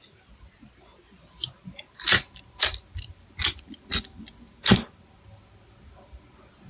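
Disposable flint lighter's spark wheel flicked five times, short sharp scraping strikes starting about two seconds in and spaced roughly half a second to a second apart; the last one catches a flame.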